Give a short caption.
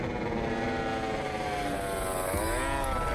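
Several small two-stroke scooter engines running and revving, among them the camera rider's 2005 Yamaha Aerox with a DR70 cylinder kit and Leovince TT exhaust.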